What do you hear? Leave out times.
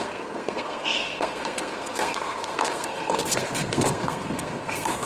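Tennis balls being struck and bouncing on outdoor hard courts: scattered sharp pops through a steady outdoor background.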